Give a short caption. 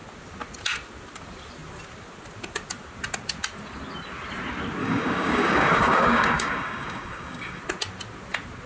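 Scattered light clicks and taps from handling the small metal toy camper shell and its clear plastic window pane.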